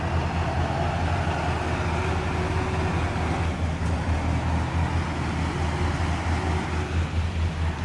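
Ural truck's engine pulling hard at a steady low pitch as the truck and its loaded tanker trailer churn through deep muddy water, with water splashing and sloshing around the wheels.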